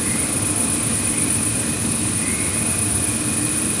SBG, Carrer de Lievant - Noche
Ambiente nocturno en el campo detrás de la fábrica. Ráfagas de viento agitan las ramas, un coro de ranas acompaña a las cigarras y grillos. Sonidos distantes del tráfico, ladridos, ganado y algún ave nocturna.